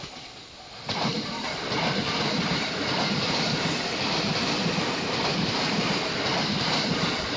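A level-crossing warning bell dings until about half a second in, then an E217-series electric train passes close by, much louder: a steady rumble of steel wheels on rail with a rhythmic clacking over the rail joints.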